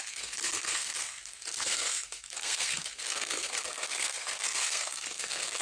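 Strips of small plastic bags holding resin diamond-painting drills crinkling and rustling as they are handled and spread out by hand.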